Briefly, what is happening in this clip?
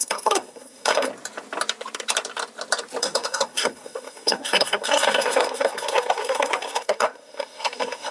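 Hand ratchet wrench clicking in quick runs as nuts are backed off on a car's rear body panel, with scattered metal clinks.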